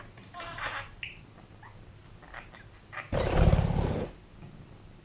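Budgerigar's wings flapping close by as it takes off and flies onto a cat's back: one loud, fluttering burst about three seconds in, lasting about a second. A few soft chirps come earlier.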